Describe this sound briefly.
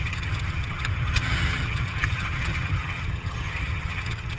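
Wind buffeting an action camera's microphone and mountain bike tyres rumbling over a gravel track at speed.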